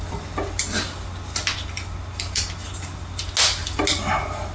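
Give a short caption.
A few faint, scattered clicks and light knocks from the clips and wire kickstand legs on the back of a folding solar panel as they are adjusted, over a low steady hum.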